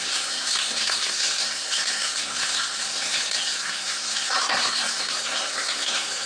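Freshly added sliced onions frying in hot oil in a non-stick frying pan: a steady sizzling hiss full of small crackles and pops. About two-thirds of the way through there is one short, louder rasp.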